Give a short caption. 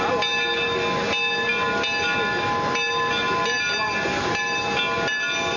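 Geared steam locomotives running, with a regular beat, steam hissing and several steady high tones held through the stretch.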